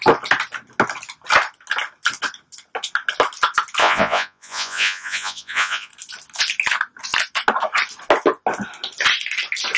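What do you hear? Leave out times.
Packaging being handled: a small cardboard box and its contents rustling and crinkling in a quick, irregular run of crackles as the doll's socks are worked out of it.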